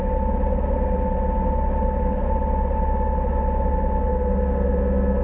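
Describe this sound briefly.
Deutz 6206 tractor's air-cooled diesel engine running steadily under load while it drives a Fella mower cutting tall grass, at an even engine speed throughout.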